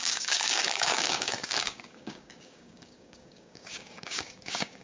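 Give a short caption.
Foil Magic.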